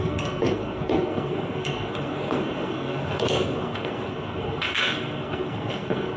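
Spoon, plastic ice-cream tub and lid clinking and knocking against a bowl of chopped fruit: a string of separate clicks and clacks, the loudest a pair near three and a half seconds in and another about five seconds in.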